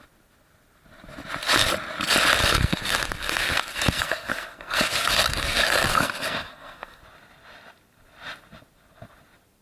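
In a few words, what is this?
camera handling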